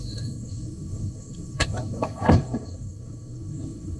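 Tabletop handling sounds: a few light clicks, then one sharp knock with a brief ring about two and a half seconds in, over a steady low hum.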